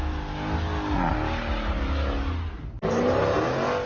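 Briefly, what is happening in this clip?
Dodge Challenger SRT's V8 revving up and down over and over, with tyre squeal, as the car spins donuts and burns out its rear tyres.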